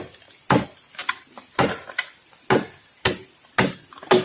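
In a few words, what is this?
wood chopping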